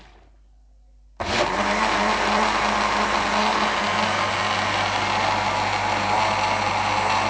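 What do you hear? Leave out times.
Electric blender motor puréeing cooked tomato soup.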